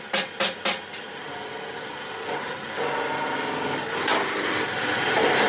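Metal-cutting machine working a steel plate: four sharp metallic clanks in about a second, then a steady rasping machine noise with one more clank about four seconds in.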